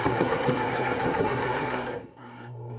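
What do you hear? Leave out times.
Electric domestic sewing machine stitching through denim.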